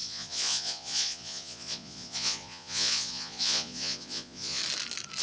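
Clear plastic bag around a squishy toy crinkling as it is handled, an irregular run of crackles with a few sharper, louder crinkles.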